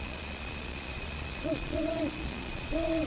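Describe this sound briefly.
An owl hooting in three bouts of quick, low hoots.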